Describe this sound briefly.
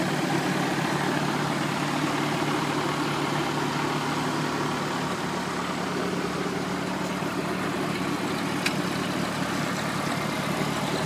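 Ford 8N tractor's four-cylinder flathead engine idling steadily.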